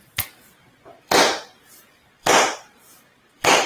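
Slow hand clapping: four claps a little over a second apart, the first one softer, each with a short ringing tail.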